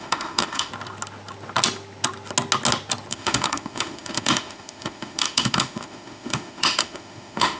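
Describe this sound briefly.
Irregular sharp metallic clicks of a hook pick tapping and lifting the spool security pins of a Schlage Everest pin tumbler cylinder held under tension. The core is sitting in a false set.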